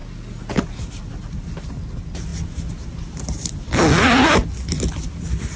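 The zipper on an embroidered fabric pouch being pulled open in one quick stroke, a little over three and a half seconds in, with a few faint handling ticks before it.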